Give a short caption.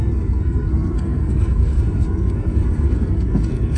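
Airliner cabin noise during the landing rollout: a steady low rumble of the engines and the wheels on the runway as the plane slows after touchdown.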